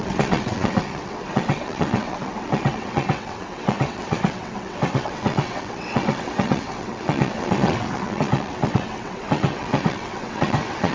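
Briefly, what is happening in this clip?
Two trains crossing on adjacent tracks.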